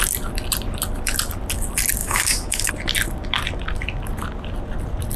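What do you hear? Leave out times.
Shiba Inu chewing and biting shredded squid-and-meat roll treats, close-miked: a steady run of quick, sharp chewing clicks.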